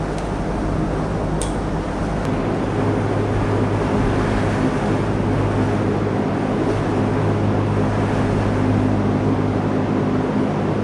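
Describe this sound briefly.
A steady low machine hum.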